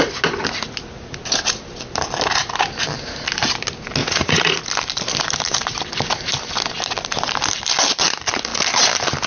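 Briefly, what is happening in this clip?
Foil hockey-card pack wrapper crinkling as it is handled and opened, with cards being handled in between.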